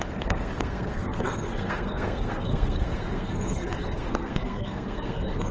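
Steady low background hiss with a few faint clicks and brief, faint high chirps, each falling slightly in pitch, about every two seconds.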